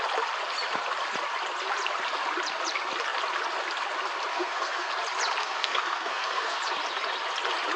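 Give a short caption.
Shallow stony stream flowing and trickling steadily.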